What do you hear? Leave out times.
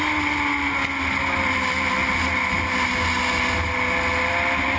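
Legend car's Yamaha motorcycle engine heard from inside the cockpit at racing speed.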